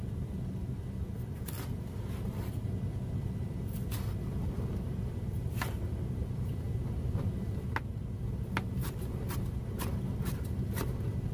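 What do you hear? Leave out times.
Steady low rumble of a semi truck's idling diesel engine, heard inside the sleeper cab, with scattered light clicks and knocks of handling.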